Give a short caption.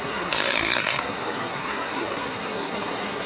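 Small creek flowing steadily.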